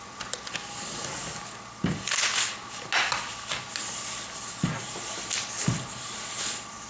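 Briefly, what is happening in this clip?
Household iron being pressed and slid over silicone release paper, with irregular soft knocks as it is shifted, lifted and set down, and brief paper rustles as the sheets are smoothed and handled.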